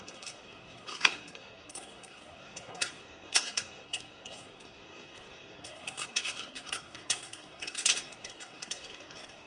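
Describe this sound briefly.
Irregular sharp metal clinks and taps of a screwdriver and steel hose clamps against a chrome Vance and Hines Short Shots exhaust pipe and its heat shield, as the clamps that hold the shield on are fitted and tightened. The clinks come in clusters.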